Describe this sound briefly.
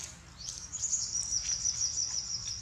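Wild birds chirping.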